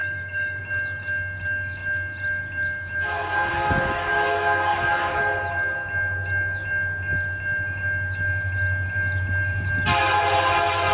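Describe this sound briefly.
EMD SD40-2 diesel-electric locomotive sounding its multi-chime air horn in the grade-crossing pattern as it approaches and passes: two long blasts, a short one.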